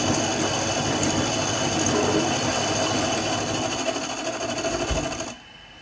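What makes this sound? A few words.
milling machine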